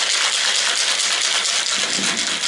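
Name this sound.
cocktail shaker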